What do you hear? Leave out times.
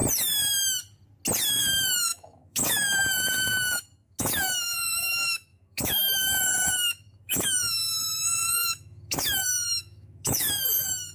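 Otter calling to its companions.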